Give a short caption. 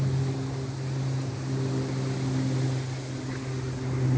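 HC-130J's four turboprop engines and propellers droning overhead: a low, steady hum that swells and fades in slow pulses.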